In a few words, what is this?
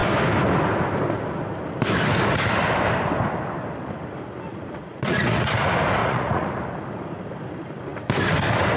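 fireworks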